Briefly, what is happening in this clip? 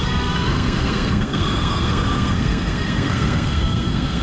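Brammo Empulse R electric motorcycle accelerating hard from a standstill in sport mode.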